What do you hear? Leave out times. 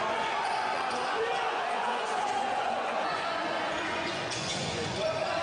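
Indoor futsal game in play: the ball is kicked and bounces on the wooden court amid the players' and spectators' unintelligible shouts and chatter, all echoing in a large sports hall.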